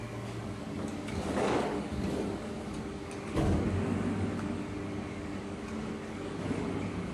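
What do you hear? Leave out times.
Injection moulding machine cycling during a mould trial. It hums steadily.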